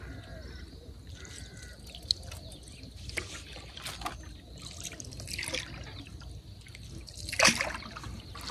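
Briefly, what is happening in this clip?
Water trickling and splashing.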